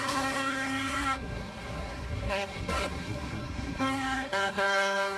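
Concrete mixer trucks sounding their horns: one long blast of about two seconds, then a low engine rumble, then two shorter blasts near the end.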